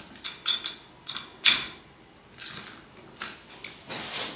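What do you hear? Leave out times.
Scattered small clicks and knocks of hands fitting and fastening a GPS mount at a motorcycle's cockpit.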